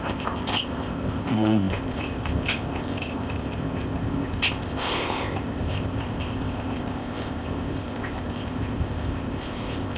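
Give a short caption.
Hand-eating sounds at a steel plate: fingers mixing rice with lentil dal, a spoon ladling dal from a glass bowl, and wet chewing and lip-smacking. Scattered small clicks run throughout.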